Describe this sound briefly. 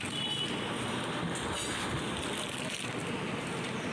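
Clear plastic jewellery bags crinkling in a few short bursts as they are handled, over steady background noise.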